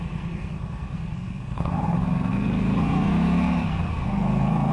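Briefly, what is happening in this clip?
Quad bike (ATV) engine running under varying throttle, its pitch rising and falling.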